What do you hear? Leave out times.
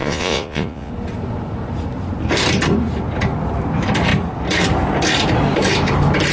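Ratchet wrench and socket clicking and clanking on the rear camber adjustment bolt of a Honda S2000 as it is loosened and turned.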